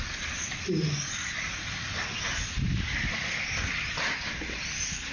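High-pitched whine of electric RC touring cars' brushless motors racing around the track, rising and falling as the cars accelerate and brake through the corners.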